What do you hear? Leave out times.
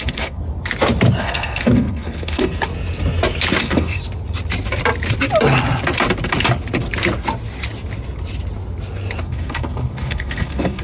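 Irregular clicks, knocks and light rattles of hand work on a car's plastic coolant pipe.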